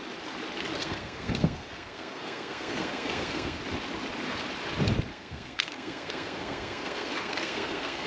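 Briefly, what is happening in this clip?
Wind buffeting the microphone over water rushing past a sailing catamaran's hulls and wake, with a couple of low thumps and a few clicks from handling gear.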